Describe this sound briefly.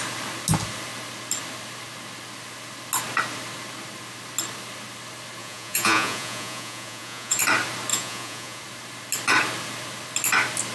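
Computer mouse and keyboard clicks, short and irregular, some in quick pairs or triples, as 3D modelling software is worked by hand, over a faint steady low hum.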